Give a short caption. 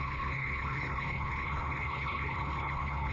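Motorcycle engine running at a steady cruising speed, heard from the bike itself.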